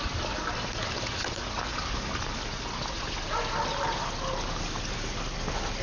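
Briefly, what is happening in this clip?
Water trickling steadily into a stone-rimmed garden pool.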